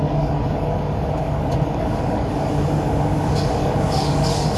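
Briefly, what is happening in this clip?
Inside the car of an MTR Q-Train metro train on the move: a steady running rumble with a constant low hum, and a few faint ticks.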